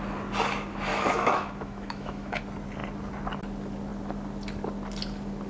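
A person eating with chopsticks. About a second in there is a noisy scrape as rice is pushed in from a bowl held to the mouth, then chewing and small clicks of chopsticks against the dishes, over a steady low hum.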